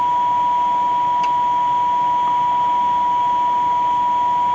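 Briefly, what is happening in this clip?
Steady single-pitched test tone from a signal generator, received and played out by a CB radio over a light hiss of receiver noise. The generator signal is weak, and the radio's receive inductors are being tuned to peak the tone.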